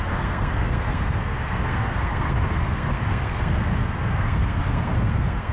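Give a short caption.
Steady wind buffeting the microphone of a moving bicycle, with a low, fluttering rumble mixed with road noise.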